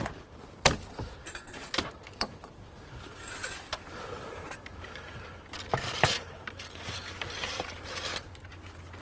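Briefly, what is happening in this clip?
Thin branches and twigs of a small tree being bent and snapped by hand: a string of sharp irregular cracks.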